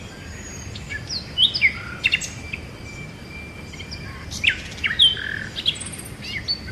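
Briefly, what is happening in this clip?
Songbirds chirping and singing in repeated bursts of short sweeping high notes.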